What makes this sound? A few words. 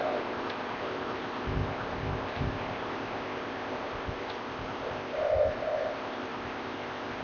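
wind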